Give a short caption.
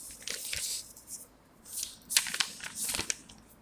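Paper rustling and crinkling as the pages of a printed book are handled and turned, in several short bursts.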